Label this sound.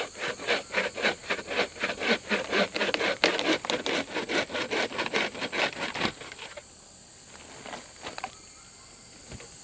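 hand saw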